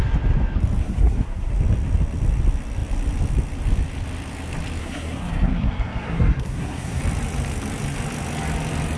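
Wind noise on the microphone over the sound of mountain-bike tyres rolling on a sandy dirt trail while riding along.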